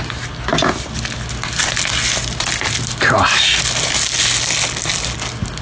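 Small cardboard box being opened and a pink anti-static bubble-wrap bag crinkling as it is pulled out: a few light handling clicks at first, then a couple of seconds of denser rustling about halfway through.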